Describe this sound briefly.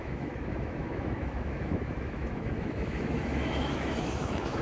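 Steady rumble of road and wind noise from a vehicle driving along a highway.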